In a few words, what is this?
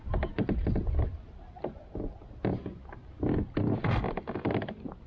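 kayak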